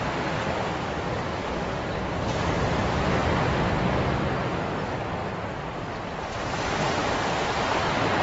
Ponso no Tao, Taiwan - In the beach
sound of the waves, In the beach
Zoom H2n MS +XY